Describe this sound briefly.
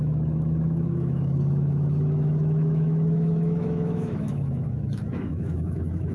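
PAZ-32054 bus engine heard from inside the cabin.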